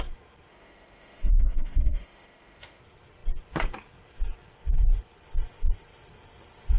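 Irregular dull low thumps and knocks with two sharp metallic clicks, one right at the start and one a little over halfway through, from the steel boom arm of a Bruno scooter lift being handled.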